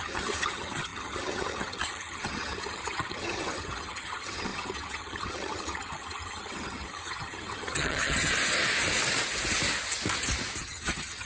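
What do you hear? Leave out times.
Cross-country skis sliding over spring snow, a scratchy hiss with a few sharp clicks.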